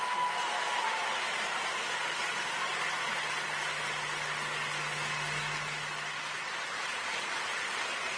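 Audience applauding steadily through a pause in a speech.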